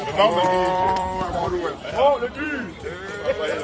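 A person's voice holding one long, steady drawn-out call for about a second, followed by shorter calls or spoken syllables.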